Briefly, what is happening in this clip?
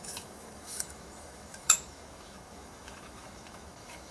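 Small clicks and taps of metal blowtorch pump parts being handled and fitted together, over a steady hiss.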